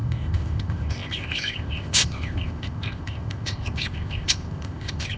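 A flock of budgerigars chirping and chattering: a steady stream of short, high chirps, with a sharper, louder chirp about one and a half seconds in and another about four seconds in.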